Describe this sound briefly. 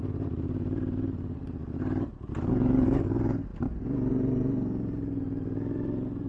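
Yamaha Tenere 700's parallel-twin engine running under a rider on a dirt track, the revs rising and falling as the throttle opens and closes, with a few short knocks along the way.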